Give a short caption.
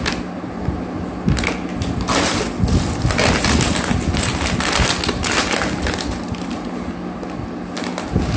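A plastic carrier bag and plastic-wrapped grocery packets rustling and crinkling as they are handled and pulled out, in irregular crackles and taps.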